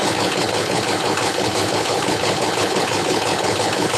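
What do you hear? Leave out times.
CNY E960 computerised embroidery machine stitching a design, its needle going up and down in a rapid, steady rhythm while the embroidery arm moves the hoop.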